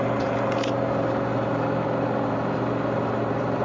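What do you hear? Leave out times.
The motor and generator of a homemade Bedini-style pulse-motor rig running with a steady electric hum.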